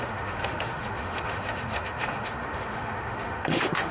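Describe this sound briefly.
A few sharp metal clicks.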